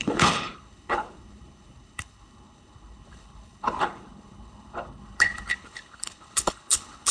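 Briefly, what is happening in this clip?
Glass perfume bottle and its red cap being handled, with a scatter of sharp clicks and taps as the cap comes off.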